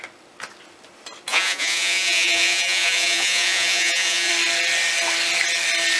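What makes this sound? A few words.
stick blender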